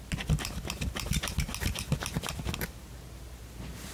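A coin scratching the latex coating off a lottery scratch ticket clipped to a clipboard: a rapid run of short scrapes that stops a little before three seconds in.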